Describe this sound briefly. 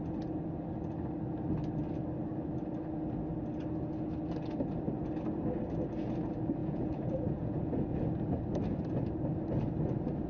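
Inside a KiHa 281 series diesel express train on the move: a steady engine drone with several tones that rise slowly in pitch as the train gathers speed.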